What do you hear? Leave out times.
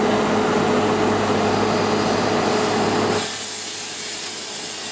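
Steam locomotive X-37398 of the Nilgiri rack railway hissing steam as it moves slowly.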